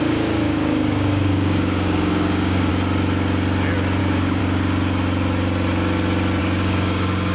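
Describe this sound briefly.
1966 Honda CL160's parallel-twin engine running at a raised, steady speed.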